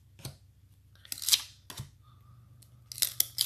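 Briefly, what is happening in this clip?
Trading cards from a stack of 1992-93 Fleer Ultra basketball cards being slid off one by one, about four short papery swishes of card rubbing against card.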